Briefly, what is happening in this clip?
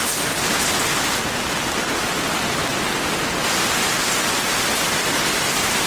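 Heavy rain falling steadily: a dense, even hiss that shifts slightly in tone several times.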